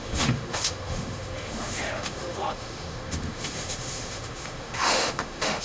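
Desk handling at a computer: two sharp clicks about half a second and a second in, and a short clatter about five seconds in as a hand goes to the keyboard, over a steady faint hum.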